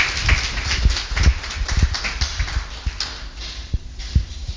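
An audience applauding, with many irregular hand claps and a few low thumps mixed in.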